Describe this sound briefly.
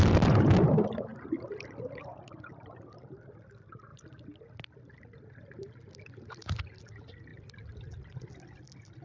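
River water gurgling and sloshing, heard muffled through a waterproof phone case that is held in a shallow, fast-flowing stream.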